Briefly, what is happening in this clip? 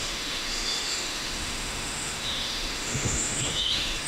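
Several birds chirping and calling: many short chirps, quick whistled glides and trills, over a faint steady background hiss.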